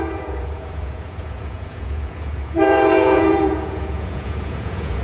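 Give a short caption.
Diesel freight locomotive air horn sounding the grade-crossing signal: two long blasts, one short and a final long one, growing louder as the train approaches.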